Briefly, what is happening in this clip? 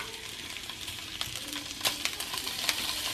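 Sausages and sliced potatoes frying in oil in a frying pan.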